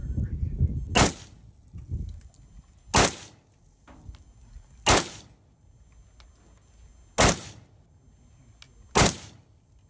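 Yugoslavian M70AB2 underfolder AK-47 in 7.62×39 mm fired in slow single shots: five shots about two seconds apart, each a short sharp report with a brief ringing tail.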